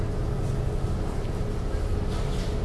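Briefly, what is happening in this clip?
City bus heard from inside the cabin, running with a steady low rumble and a constant hum as it creeps in traffic.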